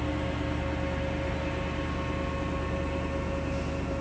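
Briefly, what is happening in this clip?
KATO NK-3600 truck crane's diesel engine running steadily under the load of a heavy lift.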